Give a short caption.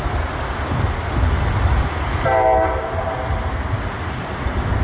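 Low, steady rumble of a business jet climbing away into the distance.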